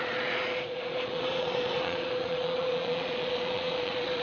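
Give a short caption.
AmazonBasics wet-and-dry vacuum cleaner running with a steady motor whine. Its all-purpose brush nozzle sucks over a surface, and the rushing airflow swells and dips as the brush moves.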